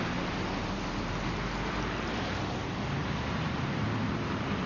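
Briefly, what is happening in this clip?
City street traffic with trams running on the rails: a steady mix of car and tram running noise and low motor hum.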